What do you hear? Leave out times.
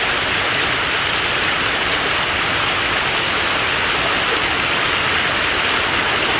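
Water of a thin waterfall streaming and splashing down a wet rock face, a steady rushing hiss.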